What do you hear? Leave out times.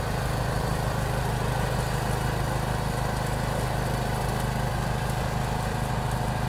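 Engine of a DAKR walk-behind single-axle tractor running steadily under load while its front-mounted mower cuts tall grass.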